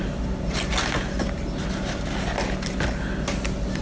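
A few light clicks and taps as a toothbrush is dipped and worked into a small jar of activated charcoal tooth-whitening powder, over a faint steady hum.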